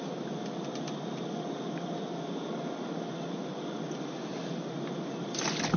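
A steady low mechanical drone, like a distant engine, under open-air ambience. About five and a half seconds in there is a single thump as a foot comes down on the boat's deck.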